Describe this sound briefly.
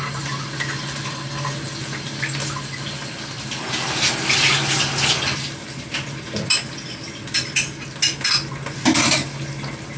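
A spatula stirring and scraping thick sweet-and-sour sauce in a nonstick wok, with a few sharp knocks of the spatula against the pan, over a steady low hum.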